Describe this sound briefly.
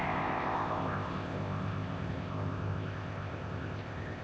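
Steady engine hum.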